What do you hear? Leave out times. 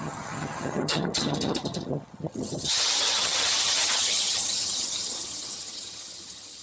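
Crushed limestone being loaded by a diesel wheel loader into a steel dump trailer.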